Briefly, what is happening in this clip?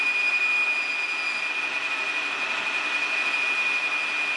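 Lathe boring bar with a carbide insert cutting inside a spinning metal bore, giving a steady high-pitched whine over the cutting noise. The whine is just on the edge of "screaming" chatter, a sign that the cut needs more feed or a lower spindle speed.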